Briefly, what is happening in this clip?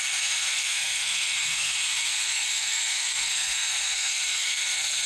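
Landing-gear retract servo on a 3D-printed quadcopter whirring in one long, steady run as it slowly drives the gear, powered at 5 volts and running much better than at 6 volts, where it rubbed. A high mechanical whine with a couple of fixed tones, starting abruptly.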